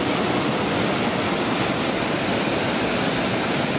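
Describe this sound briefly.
Fast-flowing river water rushing over rocks in a steady, loud rush; the river is running high and strong after a night of rain.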